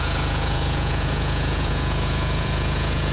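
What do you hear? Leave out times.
Spartan SRT XD zero-turn mower's 33-horsepower Briggs & Stratton Vanguard V-twin engine running steadily at constant speed.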